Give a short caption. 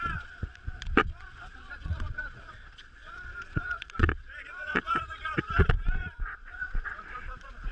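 Rafting paddles splashing and knocking against the inflatable raft in irregular strokes, with low rumbling wind and water noise on the microphone.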